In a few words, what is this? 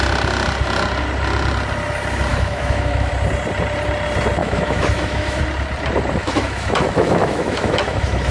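loader engine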